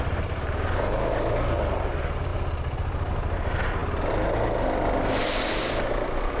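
KTM 390 Adventure's single-cylinder engine running as the motorcycle pulls away and slowly picks up speed, with a brief hiss about five and a half seconds in.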